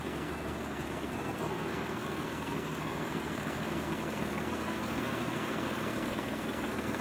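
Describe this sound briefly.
Swaraj 855 tractor's three-cylinder diesel engine running at low revs as the tractor drives slowly.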